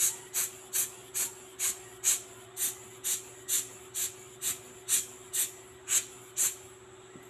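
A hand bulb air blower puffing air in quick, even squeezes, about two a second, stopping about seven seconds in. It is blowing dust and cleaning fluid off an automatic watch's mainplate during cleaning.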